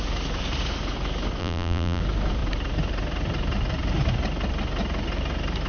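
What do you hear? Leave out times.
Car engine idling steadily.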